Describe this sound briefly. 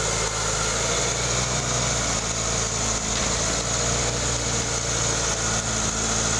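Suzuki Samurai engine running steadily at low speed while the 4x4 pushes a snow plow.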